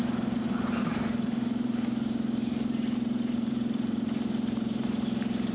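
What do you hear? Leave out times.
Steady electric hum of an SMRT East–West Line metro train standing at a station platform, a low drone with overtones that holds level throughout.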